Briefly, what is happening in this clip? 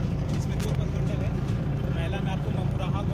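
Engine of an open-top safari vehicle running steadily while driving along a dirt track.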